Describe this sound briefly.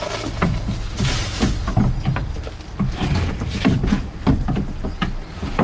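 Irregular knocks and low thuds with faint rustling, as sheep jostle and eat at a feed trough of grass, feed and mineral salt.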